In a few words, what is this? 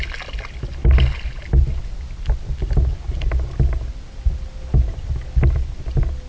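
water lapping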